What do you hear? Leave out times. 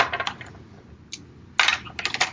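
Plastic toys being handled on a glass tabletop.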